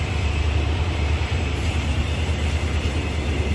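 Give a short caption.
Passenger coaches of a departing train rolling past a platform at low speed.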